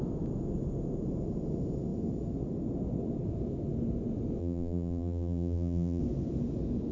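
A low rumbling drone that swells steadily louder, with a low steady hum joining it about four to five seconds in.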